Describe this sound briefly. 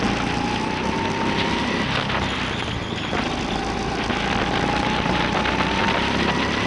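Indoor rental go-kart's motor at racing speed, heard from a camera on the kart.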